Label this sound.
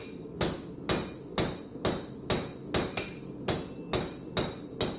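hammer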